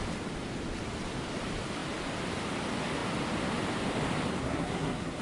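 Steady, even rushing noise from a film's soundtrack, like sea surf, with a few faint high ticks near the end.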